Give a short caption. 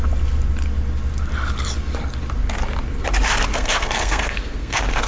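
Close-miked chewing and crunching of McDonald's fast food.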